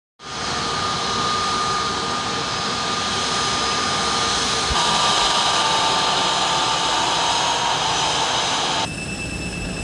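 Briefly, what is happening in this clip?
Jet airliner's turbofan engines running as it taxis, a steady roar with whining tones.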